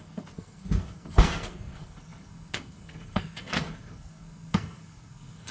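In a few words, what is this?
knocks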